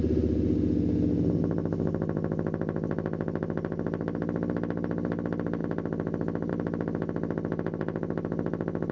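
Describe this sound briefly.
Subaru Impreza 2.0i's FB20 flat-four with an unequal-length header, idling fast just after a cold start.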